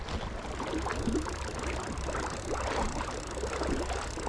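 Shallow creek water running and babbling over a gravel riffle, a steady rush with small gurgles.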